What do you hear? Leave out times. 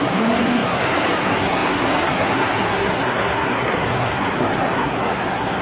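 Steady rushing noise of wind and water on the deck of a moving cruise ship.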